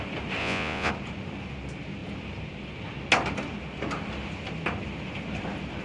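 Heavy summer downpour: a steady rush of rain, broken by a few sharp knocks, the loudest a little past halfway.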